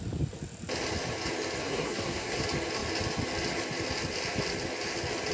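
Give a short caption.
A few low handling knocks.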